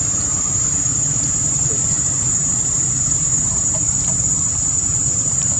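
Steady, high-pitched insect drone of the forest, held on one unbroken tone, over a low steady rumble.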